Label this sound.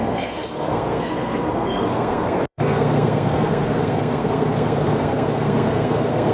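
diesel locomotive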